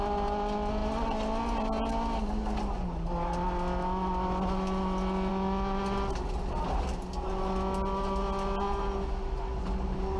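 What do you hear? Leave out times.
Nissan Micra rally car's engine heard from inside the cabin, running hard at high revs.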